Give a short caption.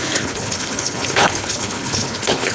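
Steady rush of kitchen water, with a few sharp clinks of utensils against dishes.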